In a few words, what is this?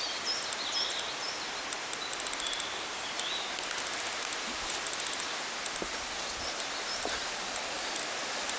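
river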